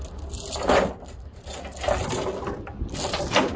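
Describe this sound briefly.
Steel tie-down chain clinking and rattling as it is pulled and dropped across a wooden trailer deck, in irregular bursts of clanks.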